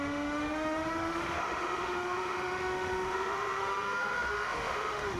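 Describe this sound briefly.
Sport motorcycle engine running at speed, heard onboard with wind rush. Its pitch climbs slowly and drops back several times as the throttle changes.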